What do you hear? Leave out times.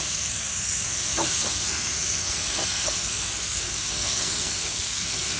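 Gravity-feed compressed-air paint spray gun spraying single-stage paint.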